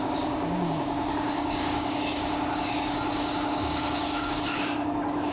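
Nissan Patrol's replacement engine running steadily at an even, unchanging speed.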